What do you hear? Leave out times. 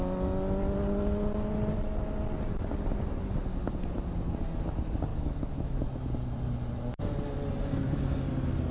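Kawasaki Z900's inline-four engine and exhaust heard from the rider's seat, revving up hard under acceleration and falling away as the rider rolls off, several times over, with a couple of brief breaks in the note as it shifts. Steady wind rush sits underneath.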